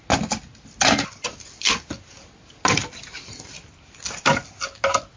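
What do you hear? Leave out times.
Small hatchet chopping and splitting dry boards into kindling: irregular sharp cracks and splintering, some strikes single and some in quick clusters, with short pauses between.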